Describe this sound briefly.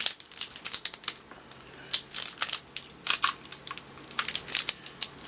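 Foil wax pack of 1992 Donruss baseball cards being worked open by hand: irregular crinkling and crackling of the wrapper.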